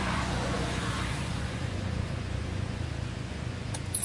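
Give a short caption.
Steady low background rumble.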